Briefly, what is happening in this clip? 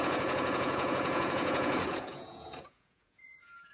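Electric sewing machine stitching a long straight seam through two layered fabric strips at a steady speed.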